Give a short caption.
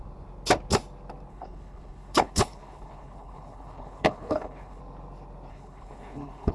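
Cordless nailer firing nails into wooden planter boards.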